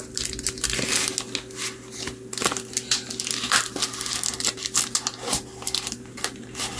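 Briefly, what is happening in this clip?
Foil-lined packaging being torn open and crumpled by hand.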